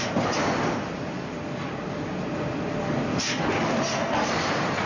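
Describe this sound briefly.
Steady, loud machinery din of a forging shop with irregular sharp metal clanks, as a red-hot steel block is gripped with tongs on the anvil of a power hammer.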